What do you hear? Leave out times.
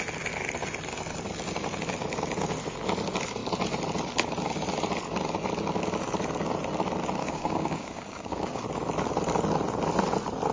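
Small electric motor running steadily inside a homemade cardboard machine, with a continuous fine rattle.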